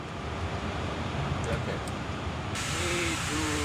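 Steady cockpit air noise with the APU running: a low rumble under an airflow hiss. The hiss turns suddenly louder and brighter about three seconds in.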